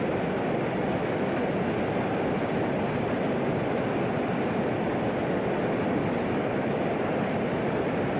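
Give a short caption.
A small creek cascade trickling softly over rocks.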